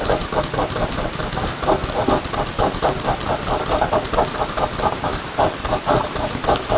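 Pencil drawing quick short strokes on notebook paper, hatching grid lines: a faint run of light scratches and taps, several a second.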